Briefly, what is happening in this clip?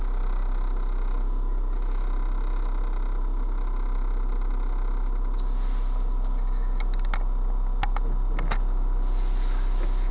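Car moving slowly, heard through a dashcam microphone in the cabin as a loud steady low drone.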